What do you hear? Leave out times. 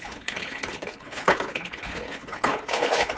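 Pound coins being fed into a fruit machine, clattering and clinking as they drop through the mechanism to the bottom of the machine. The long drop to the bottom is taken by the player as a good sign.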